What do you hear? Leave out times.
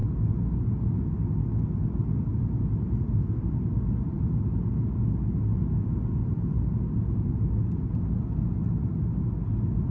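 Cabin noise of a Boeing 737-800 landing: a steady low rumble of engines and airflow on short final.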